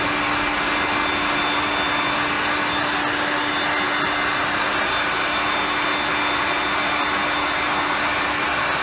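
Small handheld heat gun running steadily, a constant motor hum under a rushing hiss of blown air, used to pop air bubbles in wet acrylic pour paint.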